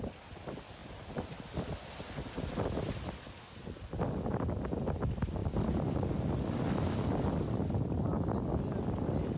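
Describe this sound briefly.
Ocean surf washing over rocks at the shoreline, with wind buffeting the microphone.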